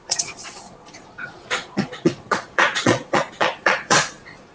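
Panini Mosaic basketball cards being flicked through by hand, one crisp card snap after another: a few at first, then about three a second.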